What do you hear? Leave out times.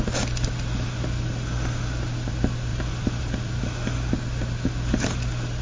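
Pen scratching on paper in short strokes, over a steady low hum.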